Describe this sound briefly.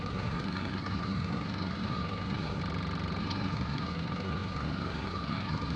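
Diesel locomotive idling at the head of a standing passenger train: a steady low engine drone with a constant thin whine above it.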